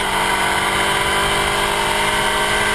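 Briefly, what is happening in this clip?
Suzuki Swift Sport rally car's 1.6-litre four-cylinder engine under hard acceleration, heard from the front bumper with wind and tyre noise.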